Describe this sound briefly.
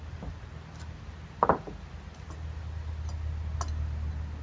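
Ramrod working in the barrel of a Feinwerkbau History No.1 muzzle-loading underhammer pistol as it is loaded.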